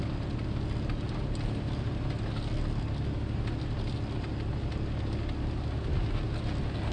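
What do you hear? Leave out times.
Engine and tyre noise of a vehicle heard from inside the cabin, driving up a rough dirt road: a steady low drone with faint rattles and clicks.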